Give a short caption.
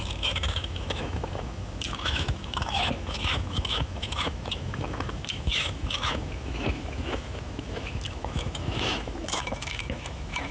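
Shaved ice being chewed: quiet, irregular crunching made of many small crunches.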